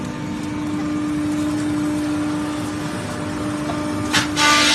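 ENERPAT wood sawdust machine running with a steady hum. Near the end a sharp knock, then the sound turns louder and harsher as the crusher starts grinding wood into sawdust.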